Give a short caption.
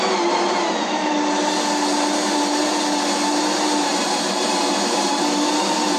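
Ninja Creami ice cream maker's motor steadily whining as it spins the blade through a frozen pint on the ice cream program.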